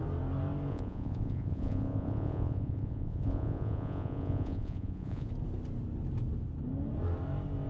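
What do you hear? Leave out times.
Dodge Challenger Scat Pack's 6.4-litre HEMI V8 running, heard from inside the cabin.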